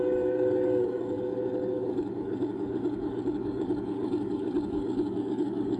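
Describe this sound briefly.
Large-scale garden model train running along its track, the running noise growing louder as it approaches. Its sound unit gives three blasts of a two-note horn.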